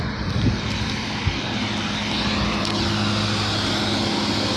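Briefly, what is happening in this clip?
Vehicle engine running with a steady hum as it drives slowly off the weigh scale, heard from inside the cab through an open window, with tyre and wind noise and a few light knocks early on.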